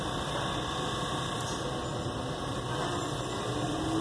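GE VCR fast-forwarding a VHS tape: a steady mechanical whir, with a thin motor tone that rises in pitch over the last second or so as the reels speed up.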